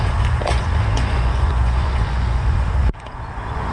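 Steady low rumble of wind on the microphone, with one sharp click under a second in and a fainter tick just after; the rumble cuts off abruptly about three seconds in.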